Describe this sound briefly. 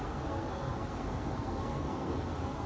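Metro train running, heard from inside the carriage: a steady low rumble of wheels on rails.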